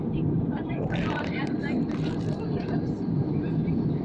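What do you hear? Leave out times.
Steady low drone of a jet airliner's cabin in cruise flight.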